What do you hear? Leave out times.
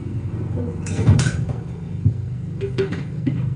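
Dishes clinking and knocking against each other in a steel sink as they are scrubbed.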